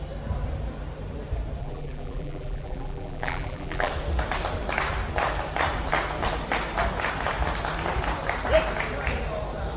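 Scattered applause from a small number of spectators, starting about three and a half seconds in and dying away near the end, over a steady low hum.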